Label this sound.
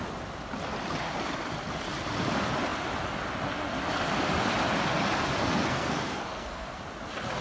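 ocean waves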